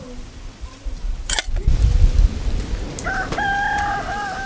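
A rooster crowing once, one long stepped call of about two seconds starting about three seconds in. It is preceded by a sharp click and low rumbling noise.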